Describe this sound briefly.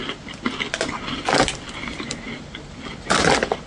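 A person chewing crunchy tarallini, small hard-baked dough rings.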